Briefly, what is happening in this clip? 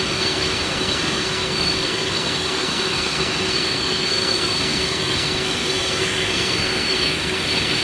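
Boeing 767's twin jet engines idling as the airliner taxis, a loud, steady whine with a thin high tone over a lower hum.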